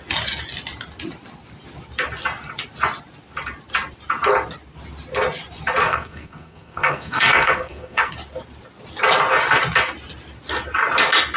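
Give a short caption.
Scissors snipping and working at the joints of a wooden chain, with irregular clicks and small clacks as the wooden links are cut and knock together in the hands. The scissors struggle to cut through the links.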